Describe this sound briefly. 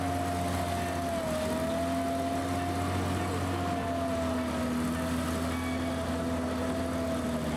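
Panzer IV Ausf. H tank engine running steadily as the tank drives on its tracks.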